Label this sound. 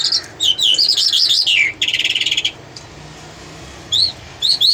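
songbird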